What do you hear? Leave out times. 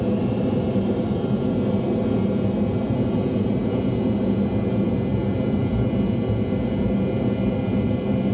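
Jet airliner's engines heard from inside the passenger cabin, running loud and steady on the ground ahead of take-off.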